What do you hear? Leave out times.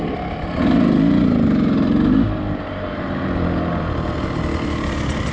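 Beta RR250 two-stroke dirt bike engine running.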